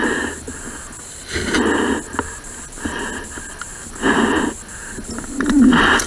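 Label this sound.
breathing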